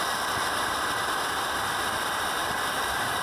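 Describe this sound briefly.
A JetCat model jet turbine in a Boomerang Elan running steadily at low power as the jet taxis, a loud even rush with a steady high-pitched whine, picked up close by a camera mounted on the airframe.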